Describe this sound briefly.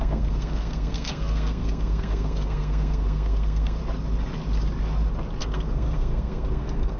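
Lada Niva's engine running steadily at low speed while the car crawls over a rough forest track, with knocks and rattles from the body and suspension over the bumps.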